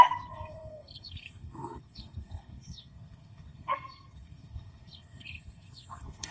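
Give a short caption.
Birds calling at a rural pond.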